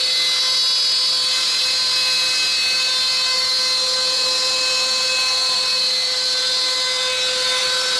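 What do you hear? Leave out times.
INGCO trim router, mounted as the spindle of a CNC router, running at speed and milling a groove through a 4 mm aluminium composite panel. Steady high whine with cutting noise, unbroken throughout.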